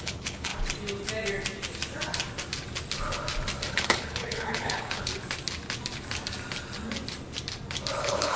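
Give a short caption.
Rapid, regular flaps of air as a face is fanned by hand to ease the burning of a glycolic acid peel.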